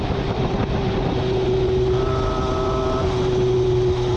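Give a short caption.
A 50cc two-stroke moped engine running under way, its pitch rising and falling with the throttle.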